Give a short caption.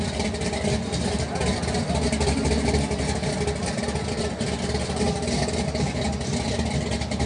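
Engine of a classic 1950s Chevrolet running at low speed as the car rolls slowly past.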